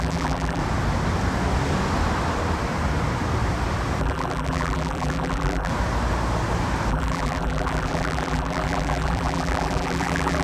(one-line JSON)
{"description": "a 24 hour soundscape of this intersection, where gentrification is visible as well as audiable", "latitude": "53.55", "longitude": "9.96", "altitude": "17", "timezone": "Europe/Berlin"}